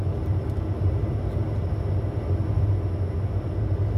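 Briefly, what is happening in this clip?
Steady cockpit noise inside a Bombardier Challenger 350 business jet on final approach: a constant low rumble of airflow and engines, with faint steady high-pitched tones above it.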